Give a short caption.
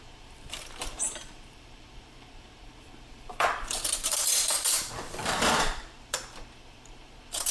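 Irregular metallic clinks and scrapes against a stainless steel pot, coming in denser clatters several times, over a steady low hum.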